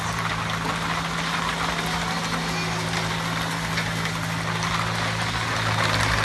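Hitachi mini excavator's diesel engine running with a steady hum, getting louder near the end.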